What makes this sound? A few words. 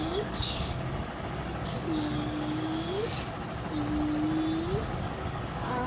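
human voice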